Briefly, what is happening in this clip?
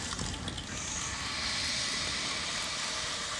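Improvised noise performance: a drifting, hissing noise texture.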